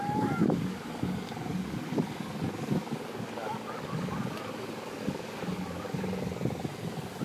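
Outdoor beach ambience: wind rumbling and buffeting on the microphone, with distant people's voices, one louder call near the start.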